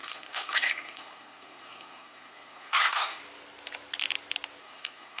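A plastic jar of sugar body scrub being opened by hand: a few short crinkles and clicks of the lid and inner plastic film, the loudest crackle a little after two and a half seconds in.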